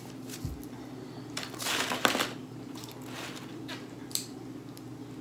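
Aluminium foil wrapped around large burritos crinkling as the burritos are held and shifted in the hands: a few short rustles, the longest about two seconds in, over a faint steady hum.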